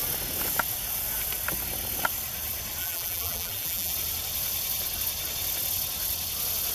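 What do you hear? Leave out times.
Steady high-pitched hiss of marsh ambience.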